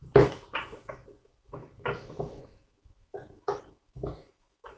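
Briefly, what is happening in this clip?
Wooden rolling pin rolling out pastry dough on a floured wooden board: a string of soft, irregular knocks and rolling strokes.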